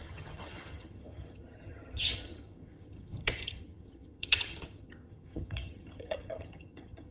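Plastic bottle of cola twisted open, releasing a short, loud fizz of escaping gas, followed by a few sharp clicks and knocks of the cap and the bottle on the table. Near the end the soda begins pouring into a glass.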